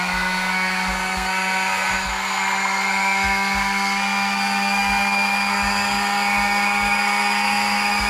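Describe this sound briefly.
Makita square-pad finishing sander switched on and running unloaded in the hand.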